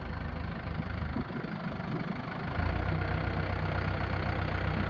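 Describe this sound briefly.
Four-cylinder diesel engine of a 2006 Terex 760B backhoe running steadily.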